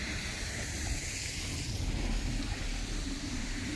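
Steady hiss of outdoor background noise over a low rumble, swelling slightly a second or so in, as of tyres on a wet, slushy road.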